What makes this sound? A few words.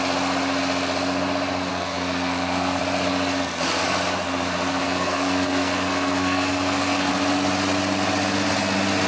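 wheel loader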